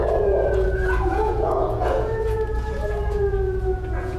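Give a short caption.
A dog howls one long drawn-out call that sinks slowly in pitch.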